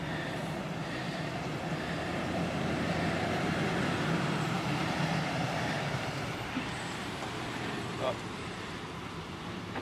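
Chevrolet pickup truck driving slowly along a street, a steady engine and tyre noise that swells gently and then eases off.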